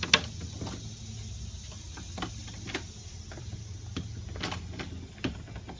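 Scattered light knocks and clicks, about half a dozen at uneven intervals, over a steady low hum.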